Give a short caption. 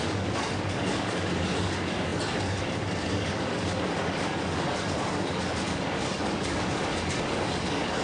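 Tram running along its track, heard from inside the car: a steady motor and rolling hum with the clickety-clack of wheels over rail joints.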